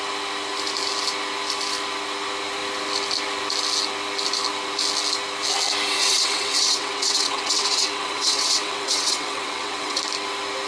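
Straight razor scraping through lathered stubble on the upper lip: a run of short, quick raspy strokes, thickest around the middle, over a steady low hum.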